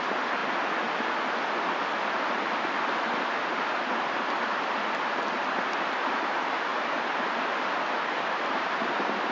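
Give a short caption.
Steady light rain falling on the woods, an even rushing hiss that holds one level throughout, with a few faint crackles from the campfire.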